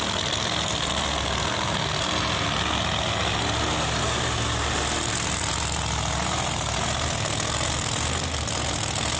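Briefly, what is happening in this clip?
Drag-race car's engine idling steadily as the car rolls slowly toward the starting line.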